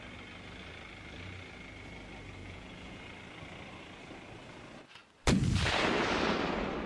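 A single loud explosion about five seconds in, an artillery-type blast that sets off suddenly and rumbles away over about two seconds. Before it there is a steady outdoor hiss with a faint high whine.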